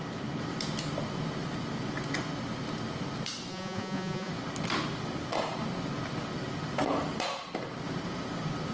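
Scattered clicks and knocks of hands fitting plastic tubing into a heart-lung machine's roller pump head and tubing holders, about seven in all and loudest in the second half, over a steady background hum.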